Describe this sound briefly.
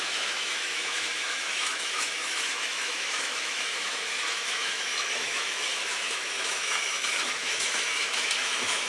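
Battery-powered Plarail toy trains running on plastic track: a steady motor whir with fine clicking from the wheels on the track.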